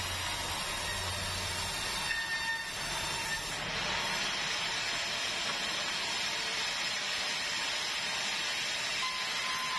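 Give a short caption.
Sawmill saw running and cutting through a keruing log.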